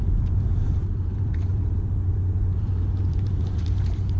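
A loud, steady low rumble, with a few faint light clicks over the second half from a spinning reel being wound in.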